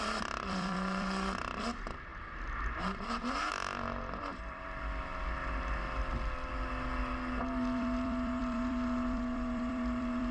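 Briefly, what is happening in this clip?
BMW M2 (F87) N55 turbocharged inline-six heard at its tailpipes through a Valvetronic Designs valved stainless-steel exhaust with catless downpipe, while driving through a tunnel. The engine pulls through several accelerations, each rising in pitch and dropping sharply at a gear change.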